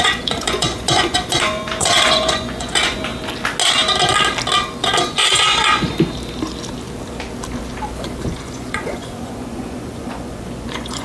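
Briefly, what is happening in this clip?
Stainless steel mixing bowl and glass jar clinking and knocking, the bowl ringing briefly after each knock, as salted lemon quarters are scooped and packed into the jar.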